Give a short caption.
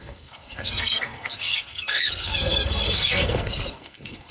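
A flock of budgerigars chattering in rapid, warbling chirps.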